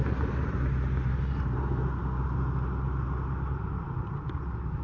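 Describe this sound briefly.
Airbus A319 jet engines running at low thrust as the airliner taxis and turns, over a steady low rumble.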